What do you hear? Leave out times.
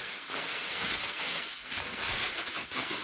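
Light scrapes and clicks of a hand scraper cleaning old sealant off an engine block's sump flange.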